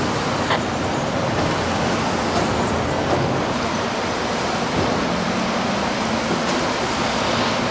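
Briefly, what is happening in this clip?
Steady road traffic noise with the low hum of vehicle engines running.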